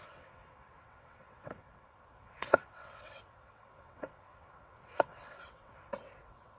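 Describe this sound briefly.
A kitchen knife chopping food on a wooden cutting board: about seven sharp, irregular chops.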